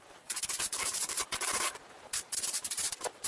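Airbrush spraying paint onto a motorcycle helmet in about four short bursts of hiss, each half a second to a second long with brief gaps between. The hiss begins about half a second in.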